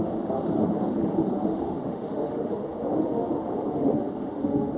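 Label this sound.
thunder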